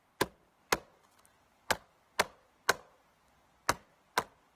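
Table drumming: a hand slapping a tabletop in groups of three even strikes, about two a second, with a one-beat rest after each group. The groups follow a dot rhythm, the left hand playing one group and the right hand the next.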